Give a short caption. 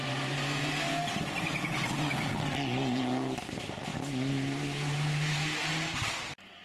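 Rally cars driven hard through tarmac bends, engines revving up and down through gear changes.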